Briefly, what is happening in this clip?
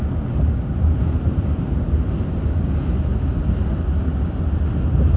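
Steady low road rumble and tyre noise inside a moving car's cabin, with no distinct events.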